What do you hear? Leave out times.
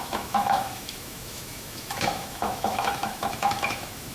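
Wooden stick stirring a thin mixture of pine tar and benzine in a plastic tub: faint, irregular scrapes and taps against the tub's wall, with a slight squeak, in two busy spells.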